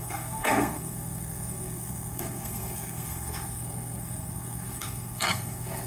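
Metal spoon clinking against a hammered aluminium saucepan of water on a gas stove as salt is added and stirred in: one sharp clink just under a second in, a faint one a little later, and two more near the end, over a steady low hum.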